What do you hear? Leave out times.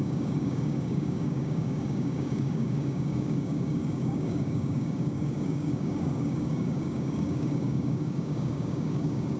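Steady cabin noise inside a Boeing 757-200 in flight: engine and airflow drone heard through the fuselage, an even low rumble that does not change.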